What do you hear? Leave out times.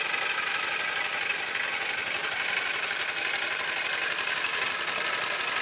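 Old Kubota walk-behind hand tractor's single-cylinder diesel running steadily under load as it levels a flooded rice paddy.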